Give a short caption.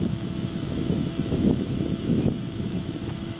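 Wind buffeting the microphone, an uneven low rumble that rises and falls in gusts, with a steady low hum underneath.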